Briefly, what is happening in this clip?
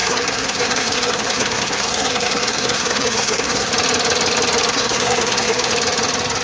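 VW Polo 1.2 12V three-cylinder petrol engine idling with a rapid, even pulsing, heard close up from the engine bay.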